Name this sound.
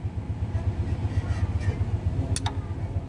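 spanner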